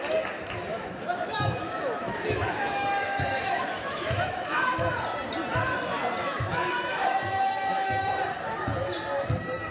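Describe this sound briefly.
Basketball dribbling on a hardwood gym floor, with irregular thumps through the play, under steady crowd chatter and shouting in a large gym.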